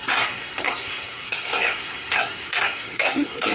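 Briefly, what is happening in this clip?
Minced garlic sizzling in hot oil in a large metal wok, with a metal spatula scraping and clanking against the pan as it is stirred.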